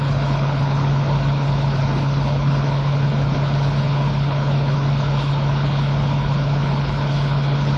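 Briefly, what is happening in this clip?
Tractor-driven rice thresher running steadily: the tractor's diesel engine turning the threshing drum, with a constant low hum that does not change.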